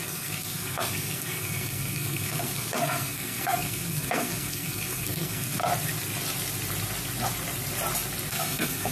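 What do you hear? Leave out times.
Ginger-garlic paste, slit green chillies and curry leaves frying in hot oil in a non-stick kadai. A steel spatula stirs through them, clicking and scraping against the pan at irregular moments.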